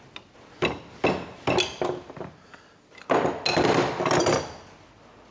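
Metal hand tools knocking and clinking: an adjustable wrench worked on the relief valve cap of a tractor power steering pump and set down among other spanners on the bench. A few separate knocks come first, then a quick, louder run of clinks about halfway through.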